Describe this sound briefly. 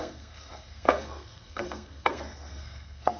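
Wooden spatula stirring noodles and vegetables in a non-stick kadai.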